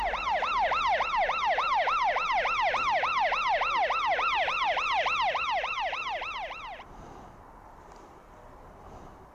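Police car siren on yelp: fast rising-and-falling wails, about three a second, loud, cutting off suddenly about six and a half seconds in.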